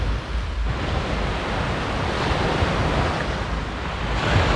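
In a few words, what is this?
waves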